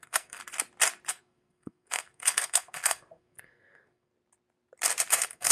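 YJ YuLong 3x3 speed cube being turned quickly by hand: its plastic layers make rapid clicking, scraping turns in three runs, with a pause of about a second and a half before the last run. The cube is fresh out of the box and dry, not properly lubricated.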